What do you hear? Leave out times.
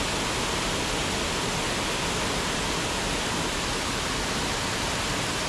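Water pouring over a waterfall, a steady, unbroken rush.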